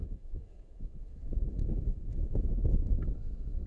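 Wind buffeting the microphone of a body-mounted camera high on an exposed structure: an uneven low rumble that swells and eases, with a few faint rustles and knocks from gloves and harness gear.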